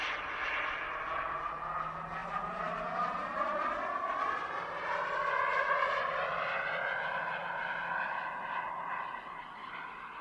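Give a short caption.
Skymaster F-18C Hornet model jet's turbine engine flying past: a jet rush with a high turbine whine.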